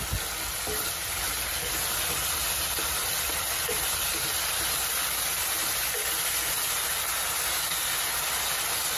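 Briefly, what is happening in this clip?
Squid adobo with onion and garlic sizzling and simmering in a pot.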